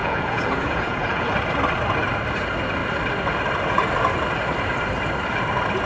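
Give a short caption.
Model Class 37 diesel locomotive running with a train of tank wagons, giving a steady, engine-like drone with high steady tones over the murmur of voices in an exhibition hall.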